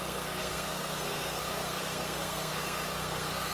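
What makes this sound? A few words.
sawmill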